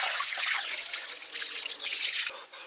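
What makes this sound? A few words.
scraping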